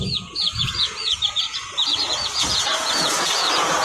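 Young Aseel chicks peeping: a steady stream of short, high calls, several a second. From about two and a half seconds in, a rustling noise joins them.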